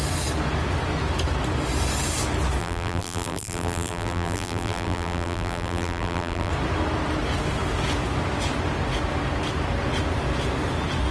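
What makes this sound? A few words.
chewing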